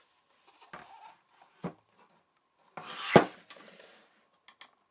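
Plastic tank of a Truma Therme water heater being handled and moved on a table: a few light knocks, then a loud knock with about a second of rubbing about three seconds in, and a couple of small clicks near the end.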